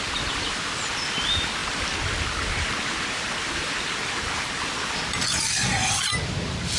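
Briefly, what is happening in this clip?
Food frying in a pan held over an open wood fire.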